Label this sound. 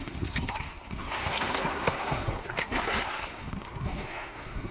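water splashing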